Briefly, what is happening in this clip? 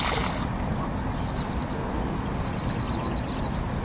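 Crucian carp splashing at the pond surface while spawning.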